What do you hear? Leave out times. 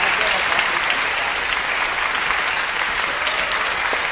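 Concert hall audience applauding steadily.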